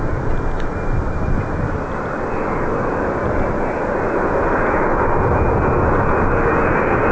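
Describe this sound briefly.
Boeing 787-8 Dreamliner on final approach, its twin turbofan engines growing steadily louder as it comes nearer, with a thin high whine over the jet noise.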